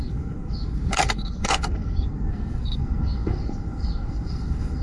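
Canon 90D DSLR shutter firing twice, about half a second apart, each a quick mechanical clack of mirror and shutter.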